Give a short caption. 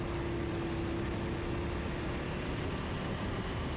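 390cc four-stroke kart engine running hard, heard from on board the kart.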